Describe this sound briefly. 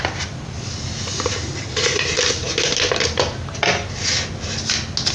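Paper sachet of baker's yeast being handled and opened over a bowl.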